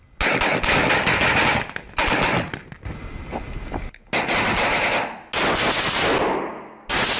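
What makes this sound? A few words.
assault rifle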